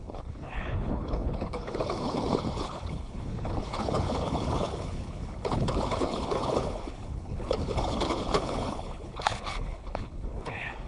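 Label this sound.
water sloshing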